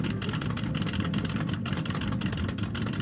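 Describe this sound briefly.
Car engine running.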